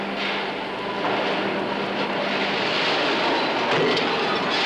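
Sheet-metal press shop machinery noise: a steady mechanical din with a low drone that fades out about three seconds in, and a couple of sharp knocks near the end.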